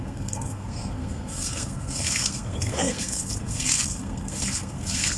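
Bare hands squishing and kneading a wet filling of ground meat, diced carrots, mushrooms, sauces and cornstarch in a stainless steel bowl. The soft squelching strokes come at irregular intervals.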